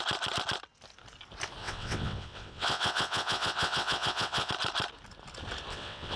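Tokyo Marui HK416 DEVGRU airsoft electric rifle firing two full-auto bursts at about a dozen shots a second: a short burst of about a second at the start, then a longer burst of about two seconds beginning about two and a half seconds in.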